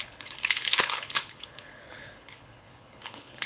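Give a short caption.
Foil booster-pack wrapper being torn open and crinkled by hand, in several bursts of crackling with short pauses between.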